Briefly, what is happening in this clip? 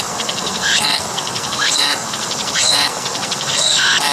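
A cicada singing close to the microphone.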